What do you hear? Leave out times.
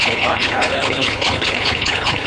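A tractor's diesel engine running steadily with a rapid, even pulse, driving the well's pump through a pipe from the well.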